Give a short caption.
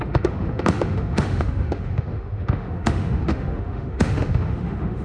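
Aerial fireworks display.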